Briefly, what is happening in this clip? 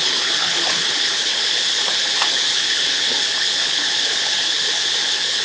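Steady high drone of an insect chorus, held in several pitch bands, with a few brief faint squeaks and scattered soft clicks over it.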